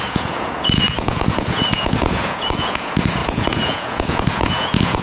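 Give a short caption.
Aerial fireworks going off in rapid succession: many sharp bangs of bursting shells, with crackling stretches a few times.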